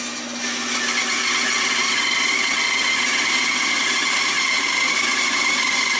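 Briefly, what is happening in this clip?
Benchtop band saw cutting lengthwise through a wooden log.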